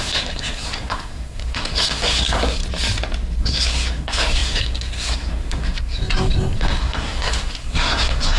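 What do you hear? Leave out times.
Pages of a thick album photo book being turned and handled, paper rustling and crinkling in short bursts.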